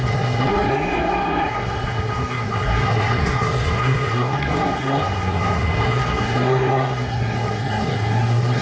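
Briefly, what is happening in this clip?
Car horns honking over people shouting.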